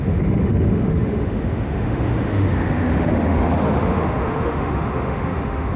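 Road traffic: cars driving past on a city street, with one vehicle passing close and swelling then fading around the middle.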